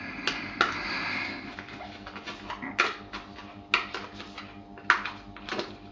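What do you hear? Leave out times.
Kitchen utensil clicking and scraping against containers and a stainless steel tray as dollops of soft white topping are spooned onto kebab meat.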